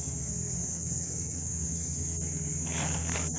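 A steady, high-pitched chorus of insects such as crickets, over a low steady hum, with a brief rustle about two and a half seconds in.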